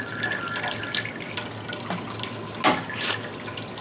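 A single sharp click about three seconds in: the reverse osmosis unit's pressure switch disengaging as the system depressurizes with the solenoid valve closed. Faint water dripping and trickling underneath.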